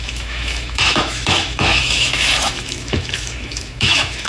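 A metal utensil stirring thick mashed potatoes in a ceramic bowl, with several sharp clinks as it strikes the side of the bowl, a few in quick succession about a second in and two more near the end.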